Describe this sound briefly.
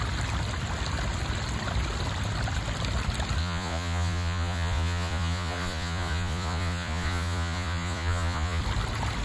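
Small stream of rainwater running steadily down a narrow grass channel, with a low rumble beneath it.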